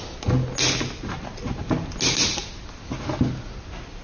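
A few sharp clicks of multimeter test leads being handled and clipped onto the terminals of an old ignition switch: one about a second in, then a quick pair a little after two seconds.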